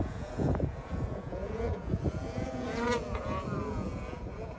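Distant snowmobile engines revving under load as the sleds carve through deep powder. About three seconds in, an engine whine rises and falls in pitch.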